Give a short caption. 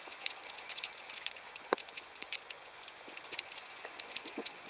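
Underwater ambience over a rocky seabed: a dense, steady crackle of tiny clicks and hiss, with a few louder single clicks.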